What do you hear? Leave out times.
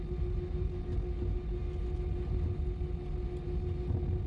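Airliner cabin noise while taxiing: the jet engines' steady whine over a low rumble, heard through the cabin.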